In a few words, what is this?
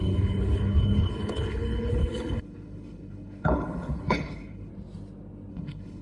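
engine, crockery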